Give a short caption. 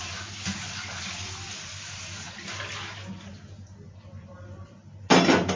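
Kitchen dishes and utensils clattering.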